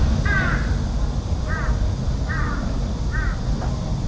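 A crow cawing: five short, harsh calls spaced under a second apart, over a steady low rumble.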